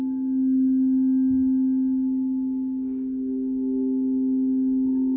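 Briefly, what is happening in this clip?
Frosted quartz crystal singing bowls ringing in long, overlapping sustained tones with a slow, wavering beat. New strikes add higher ringing tones now and then.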